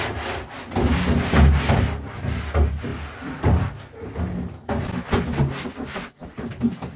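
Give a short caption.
Cloth rubbed over the shower enclosure's panels by a gloved hand, drying them to stop water spots: a run of uneven wiping strokes.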